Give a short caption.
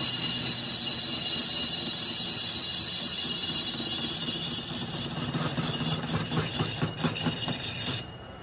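Metal lathe turning a cast truck wheel hub: the machine hums with a few sharp clicks.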